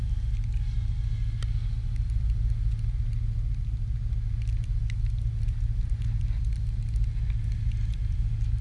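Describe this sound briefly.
A steady low rumble of wind on the microphone throughout. Above it is a faint, thin, steady whine from a small electric RC helicopter flying at a distance.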